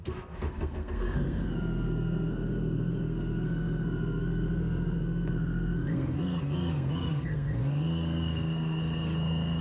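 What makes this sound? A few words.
jet ski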